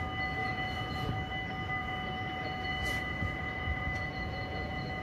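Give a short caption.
Electric tram moving off past the stop.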